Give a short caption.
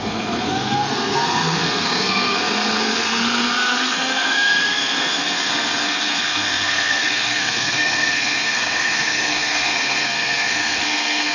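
CNC router spindle spinning up.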